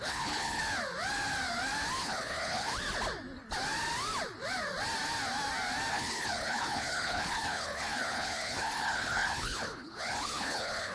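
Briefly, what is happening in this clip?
Whine of a GEPRC Cinelog 35 ducted cinewhoop's brushless motors and propellers, picked up close by the drone's onboard camera, its pitch rising and falling constantly with throttle.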